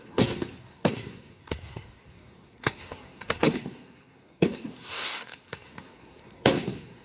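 Aerial firework shells launching and bursting: a string of about eight sharp, irregularly spaced bangs, each with an echoing tail, and a longer hissing rush about five seconds in.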